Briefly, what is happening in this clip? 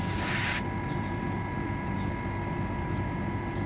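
Panasonic CU-PC18QKH 2 HP R22 outdoor unit running, its compressor and fan giving a steady hum with a steady whine.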